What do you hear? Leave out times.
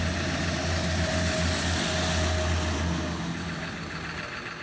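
Real vehicle engine sounds dubbed over model cars.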